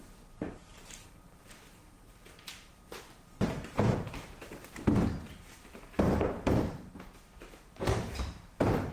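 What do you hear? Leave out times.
A run of thuds and knocks as a sofa and its footstool are handled, assembled and set down on a hard floor.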